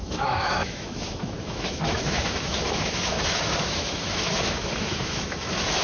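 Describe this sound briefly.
Clothing rustling and shuffling movement close to the microphone, with scattered knocks and clicks from gear being handled.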